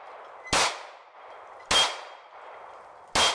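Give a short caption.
Handgun gunfire.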